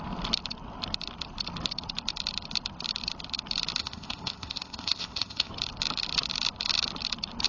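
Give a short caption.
Vehicle-mounted camera riding over a rutted dirt track: a steady crunch and rattle of tyres on dry dirt and gravel with a constant rumble of wind on the microphone, without any clear engine note.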